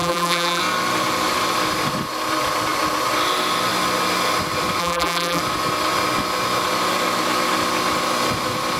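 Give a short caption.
Milling machine spindle running with an end mill cutting around the profile of a small model-engine connecting rod: a steady whine with cutting noise. A lower hum comes and goes several times.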